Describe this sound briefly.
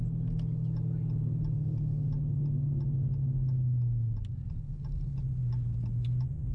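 Car engine heard from inside the cabin, its pitch dipping and climbing as the car slows and speeds up.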